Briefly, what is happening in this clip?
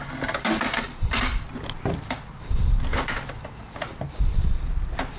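Metal soundbar mounting bars being slid into their brackets and handled: irregular clicks, clinks and scrapes of metal parts.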